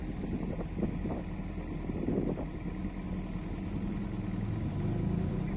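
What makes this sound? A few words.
truck engine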